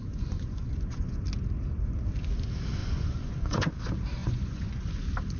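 Steady low wind rumble on the microphone while a gill net is hauled into a wooden boat, with a few light clicks and one sharper knock about three and a half seconds in.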